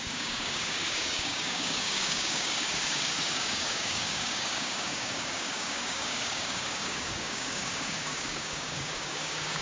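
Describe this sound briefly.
Water rushing and splashing over a low weir in a concrete irrigation channel.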